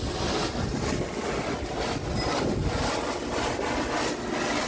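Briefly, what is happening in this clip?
Steam hissing from an open vent valve on a Merryweather hybrid fire-tube/water-tube boiler, purging air from the steam space as the boiler comes up to pressure. A continuous rushing hiss that surges and sputters irregularly.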